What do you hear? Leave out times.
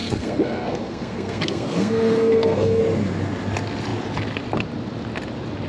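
Water washing against a small boat.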